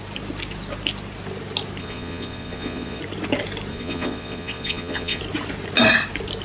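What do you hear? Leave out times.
Close-miked eating of rice in sauce: soft chewing and mouth sounds, with sharp clicks of a metal spoon on the plate.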